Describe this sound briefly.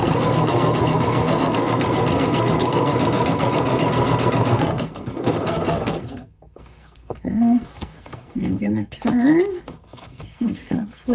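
Computerised sewing machine stitching through paper in two runs.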